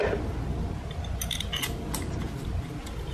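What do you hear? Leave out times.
Light metallic clicks and ticks of small bolts being handled and threaded by hand into the ignition coil mounts of a VW 1.4L turbo engine.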